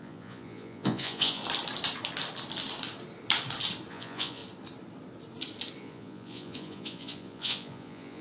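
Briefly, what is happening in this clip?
A crinkly cat toy being shaken and batted, giving bursts of crisp crackling and rattling.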